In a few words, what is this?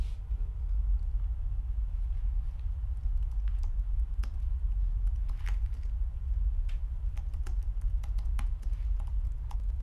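computer keyboard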